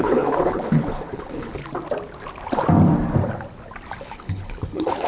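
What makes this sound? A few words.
canoe paddle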